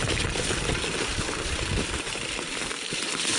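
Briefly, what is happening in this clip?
Mountain bike rolling down a rough dirt and stone trail: tyres on loose ground with constant rattles and knocks from the bike over the bumps.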